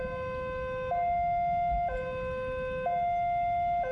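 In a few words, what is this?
crossing alarm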